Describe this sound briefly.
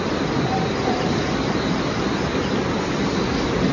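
Steady chorus of insects trilling over an even background hiss.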